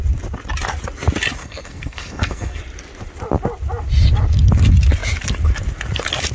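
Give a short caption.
Dogs sniffing and snuffling at close range, with scattered short clicks and scrapes.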